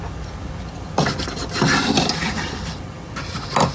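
Handling noise from a small die-cast metal toy jet turned in the fingers: quiet rubbing and scraping, with a few small clicks and a sharper click near the end.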